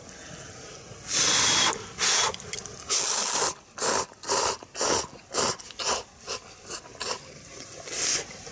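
A person slurping instant cup noodles from chopsticks: one long slurp, then a quick run of shorter slurps and sucking sounds, and a last one near the end.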